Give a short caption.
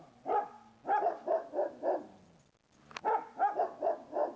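Dog barking over and over in quick runs of several barks, with short pauses between the runs.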